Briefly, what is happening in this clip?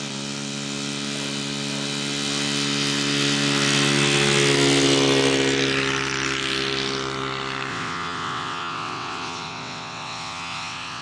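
Radio-controlled tow plane's engine opening up to full power for takeoff with a sailplane in tow.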